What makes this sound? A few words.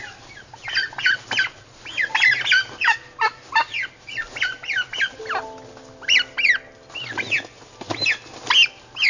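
poultry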